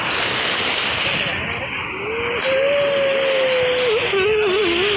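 Choppy lake waves washing and breaking against the shore, with wind buffeting the microphone. Through the second half a distant voice holds a wavering note.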